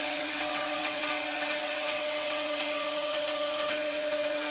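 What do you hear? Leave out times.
CNC router spindle running steadily with a high, even whine as its bit carves patterns into a wooden door panel.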